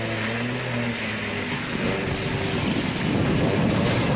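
A 4WD's engine running as it drives through a muddy, water-filled track toward the listener, with mud and water splashing from the tyres. The splashing grows louder from about three seconds in as the vehicle gets close.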